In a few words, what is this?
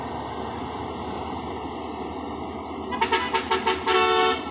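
truck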